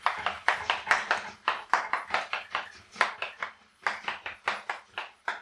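Chalk on a blackboard: a quick, irregular run of short taps and scratches as characters are written stroke by stroke, with a brief pause a little past halfway.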